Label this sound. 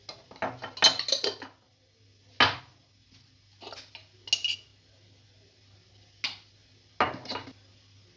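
teaspoon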